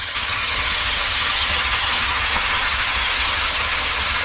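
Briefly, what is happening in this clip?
Bacon sizzling in a frying pan.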